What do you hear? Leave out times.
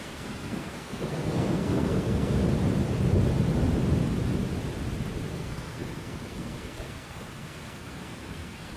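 Rolling thunder.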